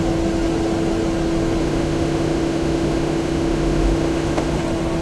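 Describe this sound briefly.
Steady electrical hum made of a few held tones over faint hiss.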